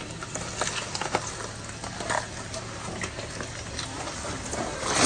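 Toyota 4Runner creeping along a rocky off-road trail: a low, steady engine hum under scattered clicks and knocks of stones under the tyres, with a louder crunch near the end.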